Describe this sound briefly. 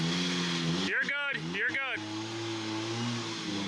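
Car engine running at low revs under throttle as the car is driven up loading ramps onto a transporter.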